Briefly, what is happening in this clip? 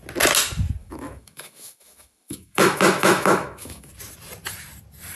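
Hard plastic toy pieces and plastic toy carry cases being handled: irregular clicks, knocks and rustles as parts are lifted out, set down and a case is opened.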